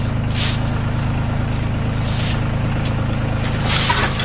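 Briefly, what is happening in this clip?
Compact tractor engine idling steadily.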